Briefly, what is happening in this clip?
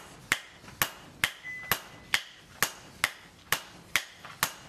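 Hammer blows on a red-hot leaf-spring steel billhook blade against a steel anvil.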